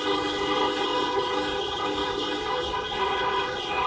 Tun. Rogier, Bruxelles, Belgique - European demonstration of Taxi drivers against Uber